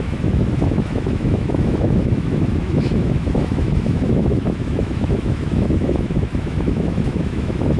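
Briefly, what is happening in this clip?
Steady, loud low rumble of air buffeting the microphone.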